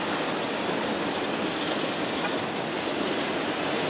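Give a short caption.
Union Pacific double-stack intermodal train's loaded container well cars rolling past: a steady, loud noise of steel wheels running on the rails.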